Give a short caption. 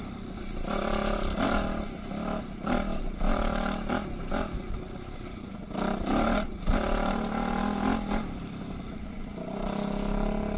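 Enduro motorcycle engine revving up and falling back again and again as it rides off-road, with knocks and clatter from the bike over rough ground.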